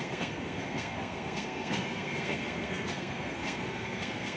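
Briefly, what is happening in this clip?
Indian Railways express passenger coaches rolling past at the platform.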